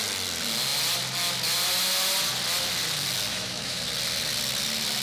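Demolition derby cars' engines revving loudly, several at once, their pitches rising and falling over each other.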